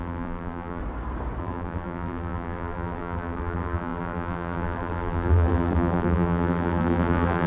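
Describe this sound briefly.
Road traffic on a multi-lane city street.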